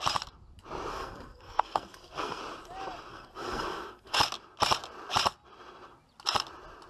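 Airsoft gunfire: about six sharp single snaps at irregular intervals.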